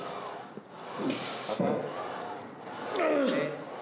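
A plate-loaded squat machine squeaking in long, wavering squeals with each rep, about every two seconds, with a rep number counted aloud.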